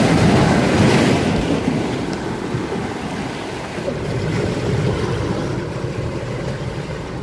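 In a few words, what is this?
sea waves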